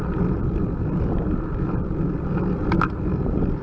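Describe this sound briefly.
Steady low wind and road noise from a road bicycle climbing slowly, picked up by a bike-mounted camera's microphone, with a few faint clicks.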